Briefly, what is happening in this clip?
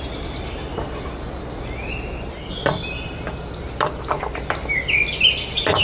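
Small birds chirping on and off.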